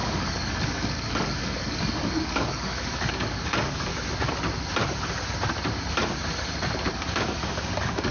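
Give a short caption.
Rotary coffee capsule filling and sealing machine running.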